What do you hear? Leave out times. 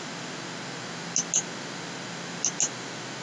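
Computer mouse clicking.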